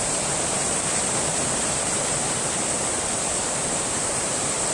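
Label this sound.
rain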